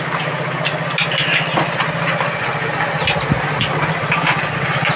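People eating rice by hand: scattered short mouth clicks and lip smacks of chewing, the sharpest about a second in, over a steady low hum like a small engine running.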